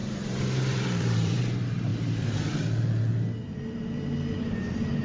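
Armoured vehicle engines running hard under load: a tracked BMP-1 infantry fighting vehicle with a loud rushing clatter over its engine, then, after about three and a half seconds, a wheeled SPW-70 (BTR-70) armoured personnel carrier whose engine noise carries a steady high whine.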